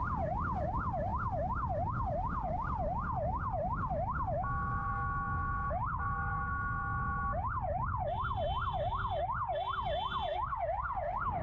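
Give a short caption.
Police motorcycle siren in a fast yelp.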